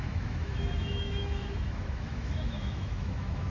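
Steady low rumble of city traffic on the surrounding roads, with faint, indistinct voices of people walking nearby.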